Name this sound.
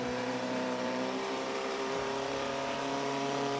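fire pump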